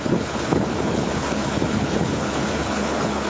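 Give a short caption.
Tracked combine harvester's engine and unloading auger running steadily as threshed paddy grain pours from the spout into a trailer: a constant mechanical drone with a low hum.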